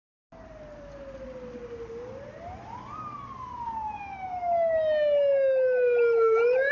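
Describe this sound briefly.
Ambulance siren wailing in a slow cycle: each time the pitch rises quickly.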